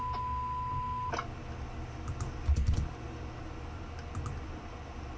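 A steady high-pitched tone that cuts off with a click about one and a half seconds in, then a few scattered soft computer clicks over a low hum.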